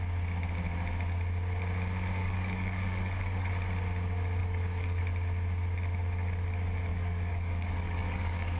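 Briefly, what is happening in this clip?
Kolb ultralight aircraft's engine and propeller running steadily in flight, with wind rush over the airframe.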